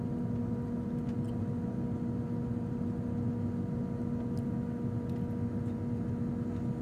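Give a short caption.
Steady cabin noise of a jet airliner on its descent: a constant engine drone with even, rushing airflow, heard from inside the cabin at a window seat.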